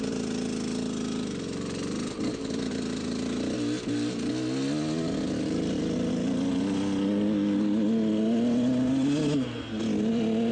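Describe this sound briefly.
KTM SX 125 motocross bike's single-cylinder two-stroke engine running and revving hard, its pitch climbing and dropping back again and again.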